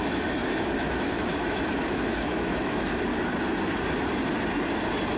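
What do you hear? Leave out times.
Freight cars of a long CSX train rolling past over a concrete rail bridge: a steady, loud rumble and clatter of steel wheels on the rails.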